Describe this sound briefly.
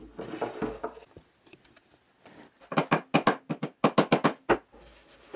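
Workshop hand-work on a wooden axe handle.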